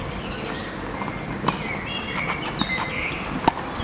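Tennis rally: sharp pocks of the ball off racket strings and court, about four in all, the loudest about three and a half seconds in. Birds chirp in the background about halfway through.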